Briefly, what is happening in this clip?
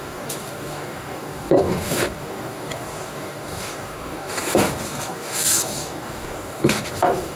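Wooden blocks being picked up, set down and slid on a tabletop.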